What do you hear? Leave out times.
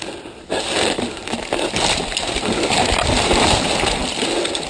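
Mountain bike riding over a dry dirt singletrack: continuous tyre noise on the trail, with frequent clicks and knocks as the bike rattles over bumps and stones.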